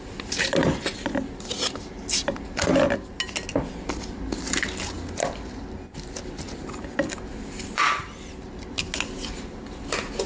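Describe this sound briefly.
Plastic slime tubs and lids being handled and opened, and slime being put into a clear bowl: irregular clicks, knocks and short crinkling rustles.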